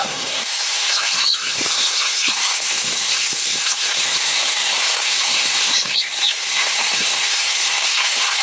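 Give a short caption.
Waterfall water rushing in a steady hiss.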